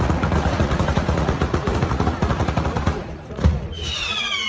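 Daytime firework battery: a dense, rapid string of firecracker reports like machine-gun fire for about three seconds, then a single bang and several whistling fireworks with falling pitch near the end.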